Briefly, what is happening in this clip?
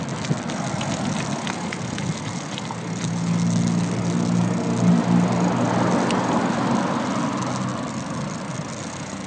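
Steady road and wind noise of a bicycle ridden along a street, with a few sharp clicks.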